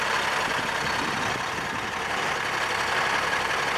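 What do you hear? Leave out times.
1994 Freightliner FLD112 semi truck's Cummins L10 10-litre inline-six diesel idling.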